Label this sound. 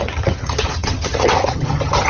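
plastic packaging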